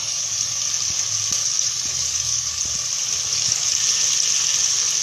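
Beef and sliced onions sizzling steadily in hot oil in a pot, frying on the way to golden brown. A sharp click at the start and a fainter one about one and a half seconds in.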